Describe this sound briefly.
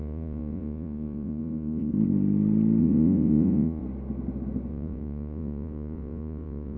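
2023 Yamaha MT-09's 890 cc inline-three engine through a LeoVince LV Race exhaust.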